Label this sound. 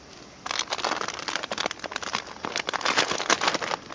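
rustling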